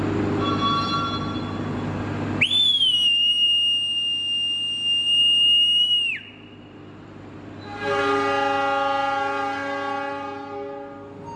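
A railway officer's mouth whistle blows one long departure blast about 2.5 s in, lasting nearly four seconds and dropping in pitch as it stops. About 7.9 s in, the locomotive's horn answers with one long chord that slowly fades, the driver's signal that the train is ready to depart.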